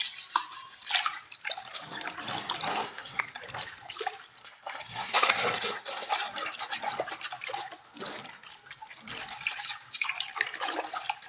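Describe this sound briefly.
Hands swishing and kneading soil and clay in a plastic basin of muddy water: irregular sloshing and splashing, with water dripping and trickling from cupped palms.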